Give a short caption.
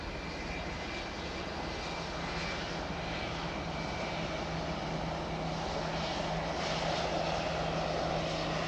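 Boeing 757 freighter's jet engines running as it rolls along the runway, a steady rushing noise with a low hum.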